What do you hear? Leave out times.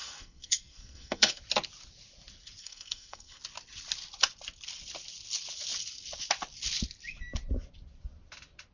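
Plastic shrink wrap being slit and torn off a sealed box of trading cards.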